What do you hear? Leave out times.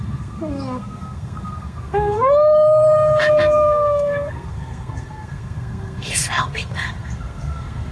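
Dachshund howling.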